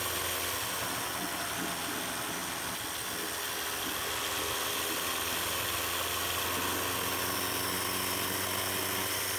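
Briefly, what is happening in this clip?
1990s 30 hp Evinrude two-cylinder two-stroke outboard running steadily after a cold start.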